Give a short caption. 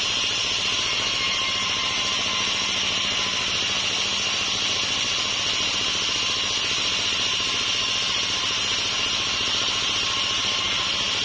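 Homemade band sawmill running and ripping long mahogany boards, a steady, unbroken machine sound of blade and motor with no pauses.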